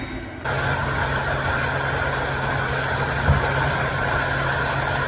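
Steady low rumble and hiss of a gas hob burner flame under the wok, starting about half a second in after a cut, with a soft knock near the middle.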